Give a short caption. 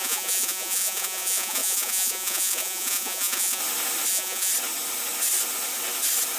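Milling machine cutting a cold-rolled steel jaw blank with an end mill, under a steady hiss of coolant spray from the flexible nozzle and a faint steady machine hum.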